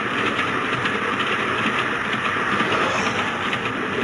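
A moving train running on the rails: a steady rumble and rattle with faint wheel clicks.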